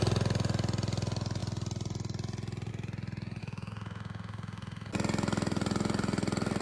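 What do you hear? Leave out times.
Walk-behind tractor's small single-cylinder engine running steadily under load as it pulls a hiller through the soil, cutting furrows.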